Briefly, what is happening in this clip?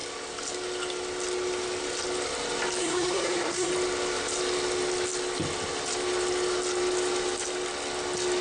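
Automatic gold panning machine running: its motor and pump give a steady hum, over splashing water from the spray tube onto the turning spiral pan, with scattered small clicks.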